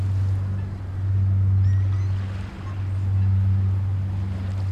Mogan, Gran Canaria, on a beach
Lomo Quiebre, Las Palmas, Spain